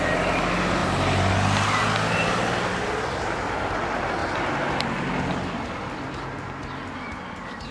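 A car driving past along the street, engine and tyre noise loudest about one and a half seconds in, then fading away.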